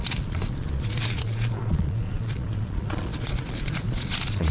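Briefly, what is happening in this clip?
X-Man Tornado V3 M speedcube turned rapidly: a fast, uneven run of plastic clicks and clacks with brief pauses.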